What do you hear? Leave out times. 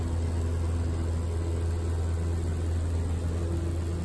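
Piper Warrior's four-cylinder Lycoming engine and propeller running steadily at full throttle for takeoff, heard inside the cabin.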